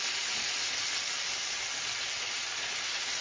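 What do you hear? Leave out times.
Pork slices frying in oil in a pan: a steady sizzle.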